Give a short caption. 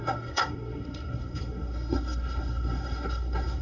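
Cleaning the inside of a refrigerator by hand: light rubbing and scattered small ticks as it is wiped.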